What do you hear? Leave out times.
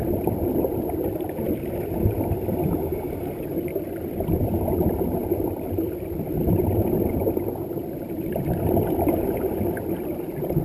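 Muffled underwater noise picked up by a submerged camera.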